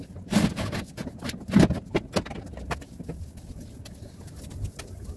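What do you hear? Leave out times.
A string mop being worked over a tiled floor: wet scuffing and scattered knocks of the wooden handle.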